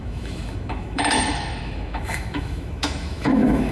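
Dake 5-ton ratchet arbor press worked by hand: two sharp metal clanks with a ringing note, about a second in and again near the end, with a few lighter clicks between.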